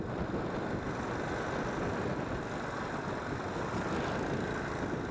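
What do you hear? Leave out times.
A small ATV's Predator 212 single-cylinder engine running steadily as it is ridden, with a dense, even noise.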